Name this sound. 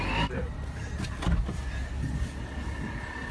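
truck engine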